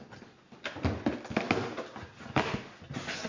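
A utility knife slicing the packing tape on a cardboard shipping box, then the cardboard flaps being pulled open: a run of sharp, irregular scrapes and rustles.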